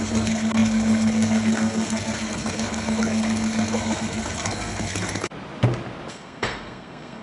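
Bathwater fizzing and bubbling as a bath bomb dissolves, a dense crackle of bursting bubbles over a steady low hum. It stops abruptly about five and a half seconds in, leaving a quieter stretch with a soft thump and a click.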